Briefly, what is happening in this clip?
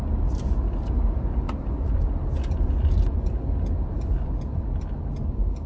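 Steady low rumble of road and engine noise inside a moving car's cabin, with scattered light clicks and rattles now and then.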